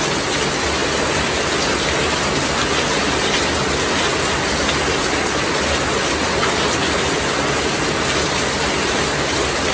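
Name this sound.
rain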